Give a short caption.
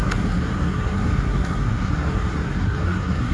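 Long freight train rolling past a grade crossing: a steady low rumble of steel wheels on rail, heard from inside a stopped car.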